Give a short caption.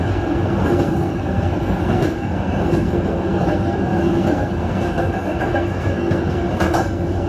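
Passenger train running along the track: a steady rumble and hum, with scattered clicks of the wheels over rail joints.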